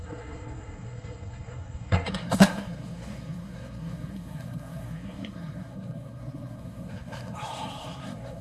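A hand-held bottle opener prying the crown cap off a glass Corona Extra beer bottle, with two sharp clicks about two seconds in as the cap pops off, then beer being drunk from the bottle over a steady low hum.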